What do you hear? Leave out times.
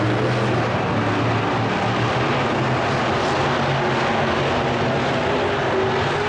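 Several IMCA Modified race cars' V8 engines running together at a steady, low speed, the pitch drifting slowly up and down with no hard acceleration, as when the field circles under a caution.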